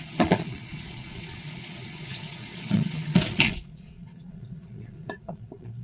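Kitchen tap running into a sink, with a few knocks, then turned off about three and a half seconds in.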